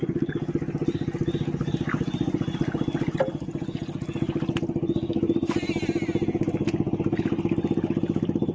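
Small boat engine running steadily with a fast, even putter.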